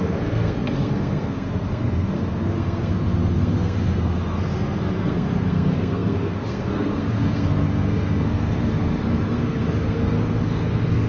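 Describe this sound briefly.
Bus engine and road noise heard from inside the passenger cabin while driving: a steady low rumble, with the engine's pitch slowly drifting up and down.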